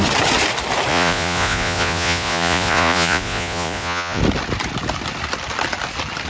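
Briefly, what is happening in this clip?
Steady hiss of heavy rain on a tarp overhead, with scattered clicks and knocks of cooking utensils: a knife on a plastic cutting board, and a spatula against a frying pan as taco meat is served.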